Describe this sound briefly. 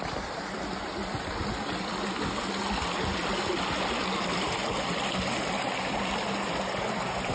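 Small forest creek running: a steady rush and trickle of water.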